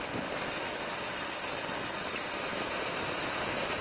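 Motorcycle cruising steadily at road speed: an even rush of wind over the microphone mixed with engine and road noise.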